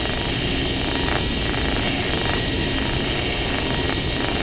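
DC TIG welding arc on steel from a Miller Dynasty 200 inverter welder: a faint, steady hiss and buzz while the bead is laid.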